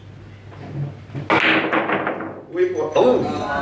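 A carom billiards shot: a sharp clack of the balls about a second in, followed by a quick run of smaller clicks that die away over about a second.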